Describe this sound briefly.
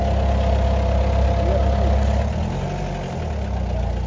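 Mitsubishi Pajero 4x4 engine working under load in deep mud, its pitch rising and falling as the throttle is worked, with a higher whine over it in places.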